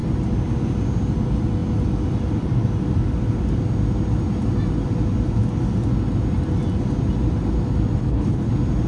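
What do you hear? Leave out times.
Jet airliner cabin noise on descent: the steady deep rumble of the turbofan engines and airflow, with a faint steady hum above it, heard from inside the cabin by a window seat.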